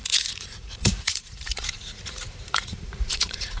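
Short dry split kindling sticks being set down on a wooden board, knocking against it and each other in a few sharp wooden clacks, the loudest right at the start and about a second in, with light crunching of dry forest litter between.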